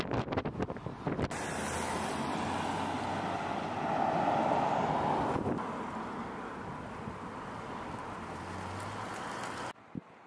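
Outdoor street sound with wind buffeting the microphone: crackling gusts at first, then a steady traffic rumble that swells around four to five seconds in. About ten seconds in it drops suddenly to quieter street background, with two short clicks.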